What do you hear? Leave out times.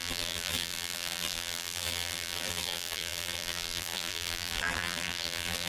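Chopped shallots sizzling and crackling in hot oil in a wok as they fry until fragrant, with a few light clicks of chopsticks stirring against the wok.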